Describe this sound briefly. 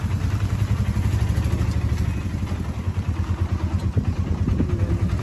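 Auto-rickshaw engine running with a steady, fast low chugging, heard from on board the moving vehicle.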